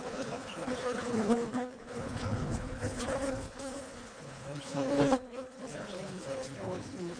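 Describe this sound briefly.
Honeybees buzzing around an open hive: a dense, steady hum of many bees with a wavering pitch, broken by a few short knocks.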